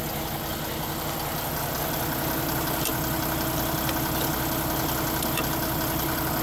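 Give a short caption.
The Kenworth T680's 12.9-litre turbocharged inline-six diesel idling steadily.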